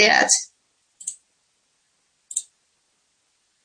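Two faint computer mouse clicks, about a second and a half apart, with dead silence around them.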